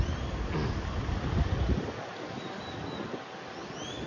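Wind rumbling on the microphone over a faint outdoor background, heaviest for the first two seconds and then easing off.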